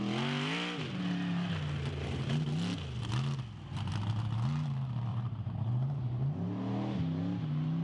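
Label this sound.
truck engine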